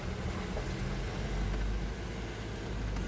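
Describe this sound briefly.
An old vehicle's engine and tyres driving along a dirt track, heard from inside the cab: a steady low rumble.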